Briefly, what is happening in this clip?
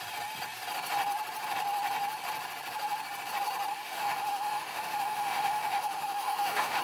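A 14-inch Hitachi chop saw's universal motor, run slow at about 700 RPM off a battery pack, driving a toothed cold-cut blade through 1/8-inch-wall, 1.5-inch square metal tubing: a steady motor whine under the scraping and grinding of the teeth biting the metal.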